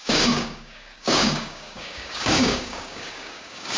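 Heavy thuds of martial-arts training blows, about one a second, four in all, each ringing out briefly in a bare room.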